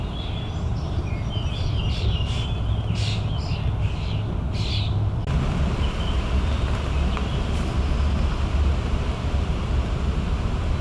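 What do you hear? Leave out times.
Many short wild bird calls and chirps over a steady low rumble.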